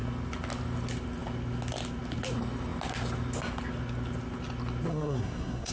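Cooked lobster shell being pulled apart by hand and picked at with a fork: a string of sharp cracks and clicks, about one a second.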